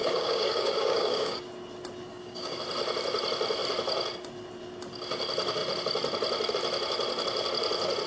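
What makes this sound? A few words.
metal lathe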